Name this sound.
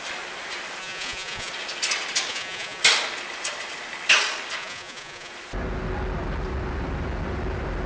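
ship collision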